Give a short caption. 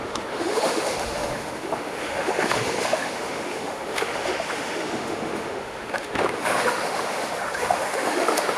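Water running or lapping: a steady rushing hiss that swells and eases gently, with a few small clicks.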